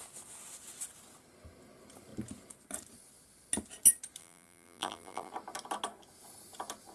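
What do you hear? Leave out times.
Irregular sharp metallic clicks and clinks of hand tools on the steel of a mini lathe and bench, as an adjustable spanner is picked up and fitted over the locked nuts on the tool-post stud.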